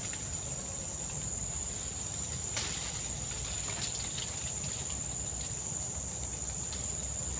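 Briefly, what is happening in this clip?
A steady, high-pitched insect chorus with two shrill drones, the higher one pulsing on and off. Now and then there are short rustles and snaps of leaves and twigs as rambutan fruit clusters are pulled from the tree.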